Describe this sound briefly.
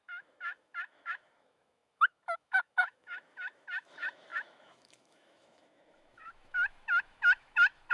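Wild turkey hen yelping and cutting.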